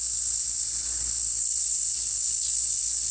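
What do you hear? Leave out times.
Hot air rework station blowing with a steady hiss while the NAND flash chip is desoldered from the flash drive's circuit board.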